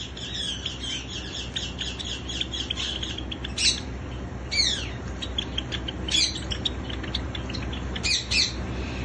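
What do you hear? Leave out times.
A small caged flock of Java sparrows chirping, with short sharp calls coming one after another.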